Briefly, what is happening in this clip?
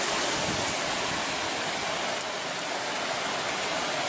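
Storm noise of strong gusting wind and heavy rain: a loud, steady rushing hiss that swells and eases with the gusts.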